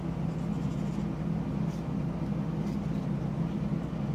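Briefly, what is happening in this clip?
A steady low hum, with faint scratching of a fingernail buffing pad rubbed over a plastic model-kit part.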